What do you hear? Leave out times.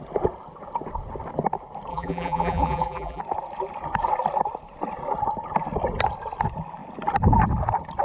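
Underwater sound picked up by a snorkeler's camera: water gurgling and swirling around the housing.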